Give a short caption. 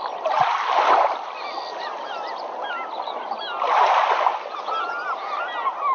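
Many birds calling at once, a dense chatter of overlapping short squawks and chirps.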